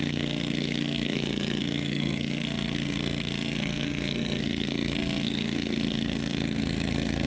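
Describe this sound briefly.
Stock garden tractor engine running hard and steady under load as it drags a weighted stoneboat on a chain.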